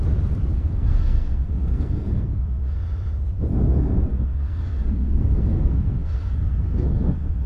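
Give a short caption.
Wind rumbling and buffeting on the pilot's microphone during an unpowered paramotor glide after an engine out; no engine is running.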